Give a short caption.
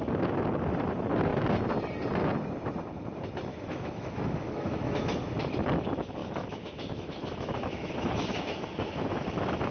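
SE5 passenger train running along the track, heard from the doorway of one of its coaches: a steady rumble of the moving train with the wheels clacking over the rail joints.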